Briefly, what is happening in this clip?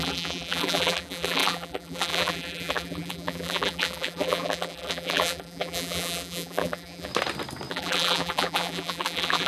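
Metal utensil scraping and clinking in a stainless steel pan of mushroom broth cooking over a wood fire, with the fire crackling.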